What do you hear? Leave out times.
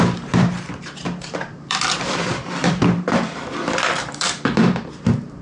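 Old mobile phones pulled from a plastic caddy and set down one after another on a hard tabletop: a string of irregular clacks and knocks of plastic and glass.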